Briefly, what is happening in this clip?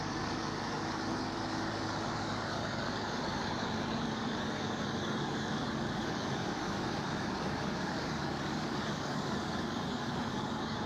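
Tractor diesel engine running steadily.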